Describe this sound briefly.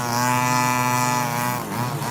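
Several 1/5-scale petrol RC off-road cars racing together, their small two-stroke engines buzzing and revving up and down as they accelerate and slow for the corners, the overlapping engine notes rising and falling throughout.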